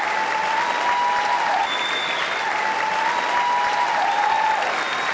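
Large theatre audience applauding steadily, with a few long high tones heard over the clapping.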